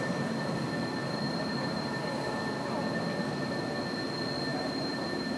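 Mori Seiki MV45 vertical machining centre running: a steady mechanical whir with two constant high whining tones over it.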